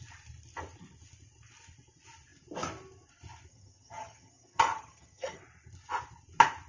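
A steel spoon stirring crumbly upma in a frying pan, knocking and scraping against the pan with about seven sharp clinks at irregular intervals.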